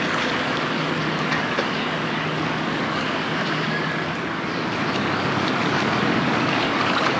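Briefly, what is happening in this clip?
Steady harbour ambience: an even wash of water and wind noise.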